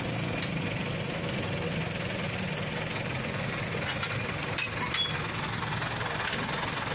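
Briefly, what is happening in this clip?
Truck diesel engine running steadily with a low rumble.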